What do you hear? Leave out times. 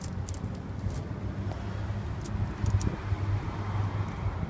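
Steel links of a studded ATV tire chain clinking and jangling in short scattered clicks as the chain is hooked and fastened on the tire.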